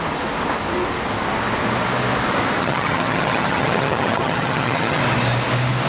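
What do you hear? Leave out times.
Steady road-traffic noise.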